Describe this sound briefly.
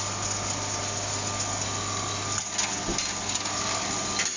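EB60 drum coffee roaster running.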